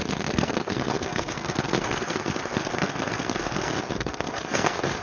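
Small ground fountain firework burning: a steady spraying hiss thick with fast crackling.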